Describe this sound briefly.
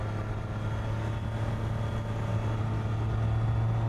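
Motorcycle engine running at a steady cruising speed, heard from the rider's seat with a rush of wind noise over it.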